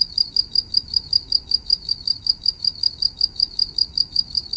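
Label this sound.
cricket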